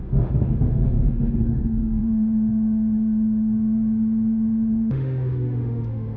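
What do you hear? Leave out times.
Lamborghini Aventador Roadster's V12 engine heard from inside the cabin while driving.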